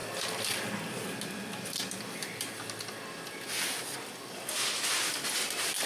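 Knife carving a smoked spatchcocked chicken on a wire rack: slicing and scraping through skin and meat, with a few sharp clicks and a louder click near the end.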